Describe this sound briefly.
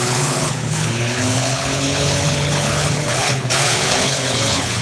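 Demolition derby cars' engines revving up and down again and again, several at once, with their pitches overlapping.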